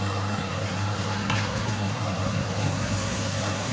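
A steady low hum with an even rushing noise under it and a few faint clicks, like a kitchen appliance or extractor running.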